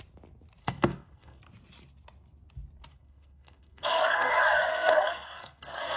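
Jurassic World Carnotaurus toy handled with a few faint plastic clicks, then its recorded roar plays loudly through the toy's small speaker about three and a half seconds in; a second roar starts near the end.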